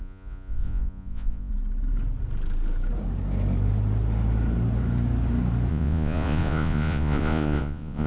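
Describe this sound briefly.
Johnboat's outboard motor running steadily with the boat under way.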